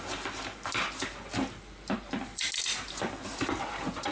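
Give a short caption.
Packing tape being slit with a utility knife and peeled off a cardboard box: irregular rips, scrapes and crinkles of tape and cardboard.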